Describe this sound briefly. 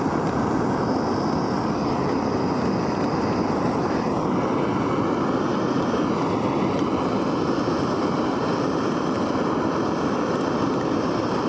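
Steady rain falling on ferns and rocks, with many small drop hits.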